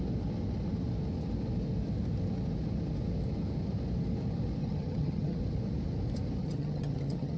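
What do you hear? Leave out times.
Jet airliner cabin noise heard from a window seat: a steady rush of engine and airflow.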